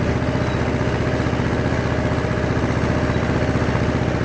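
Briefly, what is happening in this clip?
Vladimirets T-25A tractor's two-cylinder air-cooled diesel running steadily as the tractor drives along the field, heard close up from the driver's seat.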